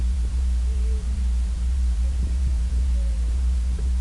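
Steady low electrical hum on the sound system, with a fainter higher hum line above it and nothing else standing out.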